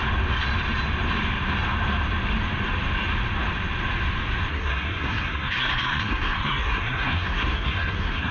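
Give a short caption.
Freight cars of a Norfolk Southern train rolling past: a steady rumble of steel wheels on rail.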